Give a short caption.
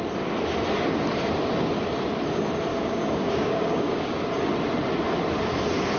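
Ezh3/Em-508T metro train running, heard from inside the passenger car: a loud, steady rumble of wheels and running gear.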